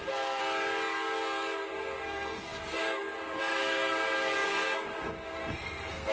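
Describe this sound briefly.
Amtrak passenger train's horn sounding long, repeated blasts as the train comes down street-running track.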